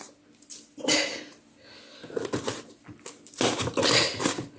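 Soft rustling as spice is shaken from a plastic shaker lid over sweet potato chips, then a sharp plastic click about three and a half seconds in as the lid goes back onto the plastic spice jar, followed by a second of handling noise.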